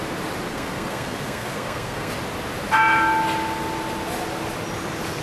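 A metal bell struck once about two and a half seconds in, ringing with several clear tones that fade over a second or two, over a steady faint hiss of room noise.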